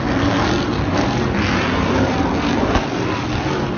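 Stadium Super Trucks' V8 engines running hard as several trucks race around a dirt track, a loud, steady blend of engines, with a sharp click about three seconds in.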